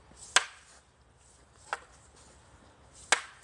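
Long wooden staffs clacking together in a paired staff drill: three sharp strikes about a second and a half apart, the middle one weaker.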